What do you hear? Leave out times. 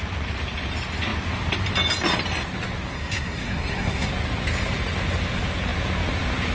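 Steady low rumble of a running flatbed tow truck.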